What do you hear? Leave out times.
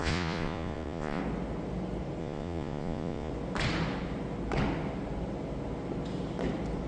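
Repeated sharp thuds of a barbell session on a wooden lifting platform.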